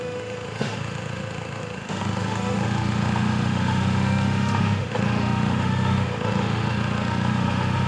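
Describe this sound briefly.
Mahindra Arjun tractor's diesel engine pulling a loaded sugarcane trailer.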